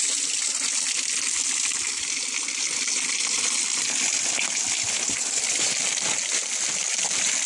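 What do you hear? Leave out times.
Small waterfall spilling over a rock ledge: a steady rushing hiss of falling, splashing water.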